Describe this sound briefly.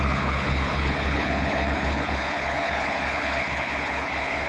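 Diesel tractor engine running hard under heavy load.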